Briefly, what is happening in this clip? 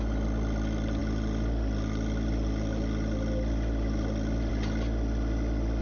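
John Deere 1025R compact tractor's three-cylinder diesel engine running at a steady speed while its front loader raises the pallet forks.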